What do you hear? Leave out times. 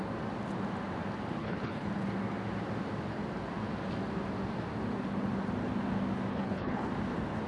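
The ferry Red Falcon's engines and propellers running as it manoeuvres at its berth.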